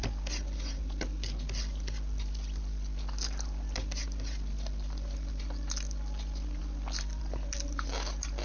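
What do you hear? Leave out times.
A person eating a rice meal close to the microphone: scattered wet mouth clicks and smacks of chewing, with a few sharper crunches, over a steady low hum.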